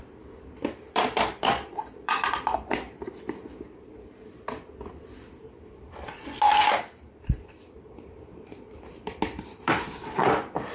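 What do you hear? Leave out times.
Small plastic toy pots, clear plastic lids and toy stoves clicking and tapping as they are handled and set down.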